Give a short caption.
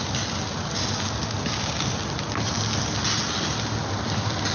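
Pork loin chops sizzling on the low grate over lump charcoal.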